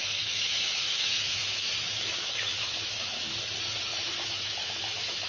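Water being poured from a vessel into a kadhai of hot, oil-released masala paste: a steady hiss that slowly fades and stops at the end.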